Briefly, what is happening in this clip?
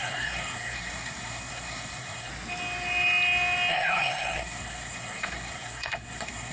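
A vehicle horn sounds in two long, steady blasts.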